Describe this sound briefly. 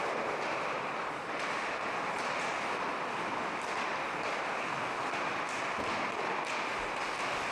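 Ice hockey practice on an indoor rink: a steady hiss of skates on the ice, broken by irregular sharp clacks and thuds of sticks striking pucks and pucks hitting the boards.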